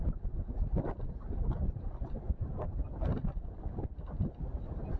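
Wind buffeting the camera's microphone: a loud, irregular rumble with scattered sharp knocks.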